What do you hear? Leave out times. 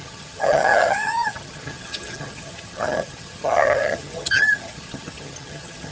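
Kittens mewing.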